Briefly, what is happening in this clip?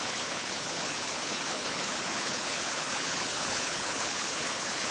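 Ocean surf breaking and washing up the beach.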